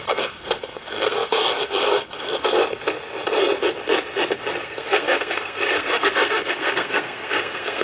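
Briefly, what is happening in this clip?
Shortwave broadcast audio coming from a Kenwood TS-440S HF transceiver's speaker, a station's programme mixed with static, its strength rising and falling.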